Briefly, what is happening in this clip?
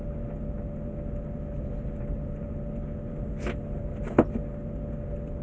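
A steady low hum with a faint constant higher tone, broken by a few sharp taps and knocks as wooden parts and tools are handled on a workbench.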